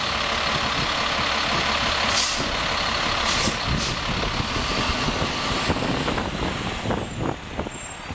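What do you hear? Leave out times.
Heil Multitask SL split garbage truck running its hydraulic packer with the Autocar ACX engine held at raised revs.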